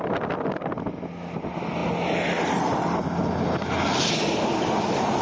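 A road train, a truck hauling several trailers, approaching and passing close by at highway speed. The engine hum and tyre noise build from about one and a half seconds in and are loudest as the trailers rush past, with wind buffeting the microphone.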